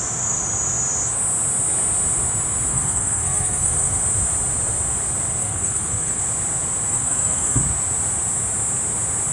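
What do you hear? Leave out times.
Steady high-pitched insect chorus.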